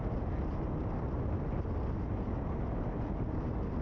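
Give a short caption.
A car cruising at highway speed: steady road and engine noise, with faint tones that drift slowly in pitch.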